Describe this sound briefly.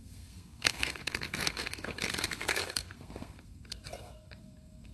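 Thin plastic food packaging of a packet of udon noodles crinkling and rustling as hands open it and work the clear inner bag.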